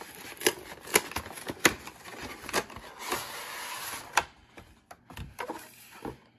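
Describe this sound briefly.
Cardboard and clear plastic packaging of a Pokémon card collection box being opened and handled: a run of sharp clicks, taps and scrapes.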